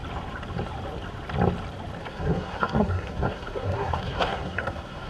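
Paddle strokes in a racing canoe: blades catching and pulling through the water with splashes and drips, about one to two strokes a second.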